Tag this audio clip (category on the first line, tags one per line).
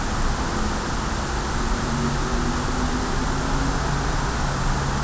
Soundscapes > Nature
phenological-recording
raspberry-pi
soundscape
natural-soundscape
alice-holt-forest
meadow
nature
field-recording